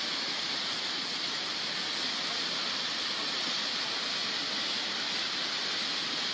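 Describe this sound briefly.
Muddy flash-flood torrent of water, mud and debris rushing down a riverbed, a steady unbroken rush of churning water.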